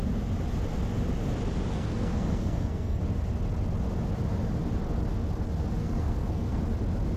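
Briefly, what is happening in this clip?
A small boat's engine running steadily under way: a loud, continuous low rumble with a rushing hiss over it.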